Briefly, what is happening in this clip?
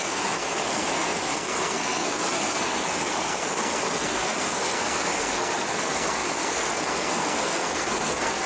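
Heavy rain falling in a steady downpour, with runoff pouring off corrugated metal roof edges onto waterlogged ground.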